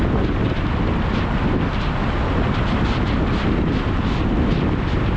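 Steady road and wind noise from a vehicle driving at speed, with wind rushing over the microphone.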